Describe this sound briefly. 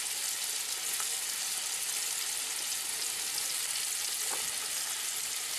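Summer flounder (fluke) fillets frying in butter in a cast-iron skillet: a steady sizzling hiss, with a few faint clicks.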